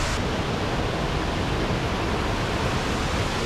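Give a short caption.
Steady, loud rushing of a large waterfall heard up close.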